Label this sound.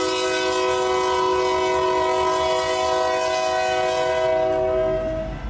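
freight train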